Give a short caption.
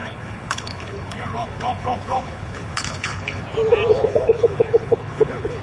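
Players' voices calling out across a lacrosse field, with a few sharp clacks of sticks hitting.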